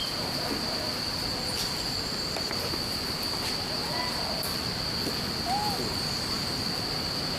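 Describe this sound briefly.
A steady, high-pitched drone of insects such as crickets or cicadas.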